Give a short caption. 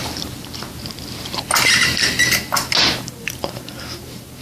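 A cat scratching, pawing and biting at the nylon cover of a Cat's Meow motorized cat toy.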